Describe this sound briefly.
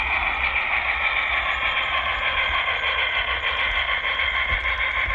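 Model train running steadily past: an articulated steam locomotive model and a long rake of passenger coaches rolling over the track, a continuous rumble with a rapid, even flutter.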